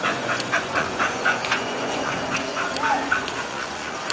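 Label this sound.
dog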